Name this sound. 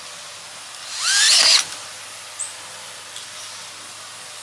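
drill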